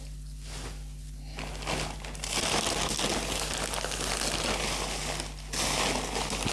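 Plastic bag of potting soil crinkling as a hand rummages in it for soil. It starts about two and a half seconds in and breaks off briefly near the end before going on.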